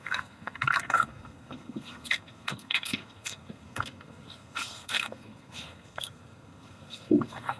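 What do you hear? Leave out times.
Ormer (abalone) shells clicking and scraping against each other and the rock as they are handled and set down, a scatter of light, irregular clicks and scrapes.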